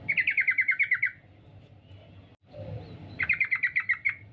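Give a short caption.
Yellow-vented bulbul (trucukan) calling.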